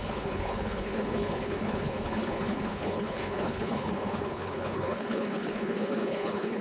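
Airbrush spraying gloss clear varnish at about 25 psi: a steady hiss over the steady hum of a spray booth extractor fan. A low rumble underneath drops away about four and a half seconds in.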